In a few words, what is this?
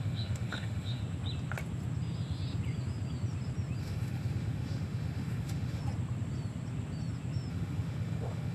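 birds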